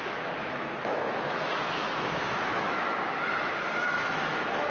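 Steady rushing ambience of an ice hockey arena during play, with a faint held tone from the crowd or the rink late on.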